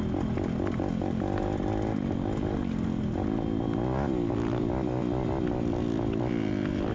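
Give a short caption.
Pit bike engine running hard as the bike is ridden across rough ground, heard from the rider's helmet camera. Its pitch keeps climbing and dropping as the throttle is opened and eased off.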